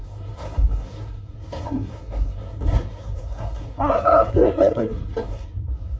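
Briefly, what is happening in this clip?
Taekwondo sparring: dull thuds of feet landing and kicks and punches hitting padded chest protectors, scattered through.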